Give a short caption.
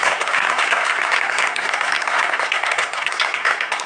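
Audience applauding.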